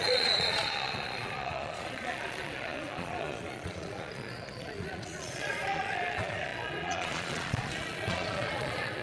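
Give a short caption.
Voices of players and spectators talking and calling out in a large, echoing gym, over knocks of a ball bouncing on the court.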